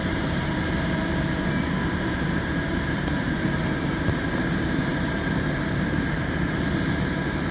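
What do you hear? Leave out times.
Steady high-pitched whine over a low rumble from aircraft and ground equipment on an airport apron around a parked Boeing 747 freighter.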